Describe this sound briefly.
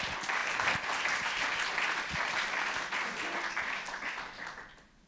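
Audience applauding.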